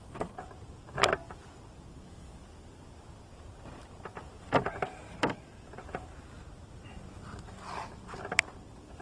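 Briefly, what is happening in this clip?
Scattered knocks and clunks from inside a metal canoe, about a dozen at uneven intervals, as the people in it shift about and handle paddles against the hull, over a faint steady background.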